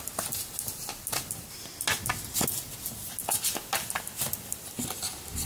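A tarot deck being shuffled by hand: soft, irregular card flicks and taps, with one sharper slap a little over one and a half seconds in.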